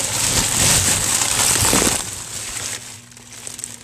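Clear plastic bag of fuzzy feeder mice crinkling as it is handled close to the microphone. The crinkling is loud for about two seconds, then dies down to a faint rustle.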